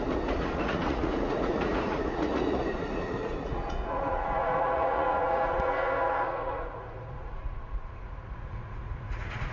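A passing train's wheels rattle over the rails, then a diesel locomotive horn sounds one long chord for about three seconds. Near the end the rumble of an approaching freight locomotive comes in.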